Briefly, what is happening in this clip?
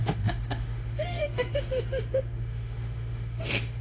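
A person giggling in quick runs of short chuckles while a cat paws at a blanket, with a couple of brief rustles of the blanket fabric, over a steady low hum.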